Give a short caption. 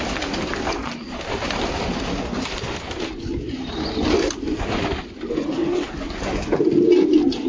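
A flock of domestic pigeons cooing without pause, many birds overlapping in a low, wavering chorus.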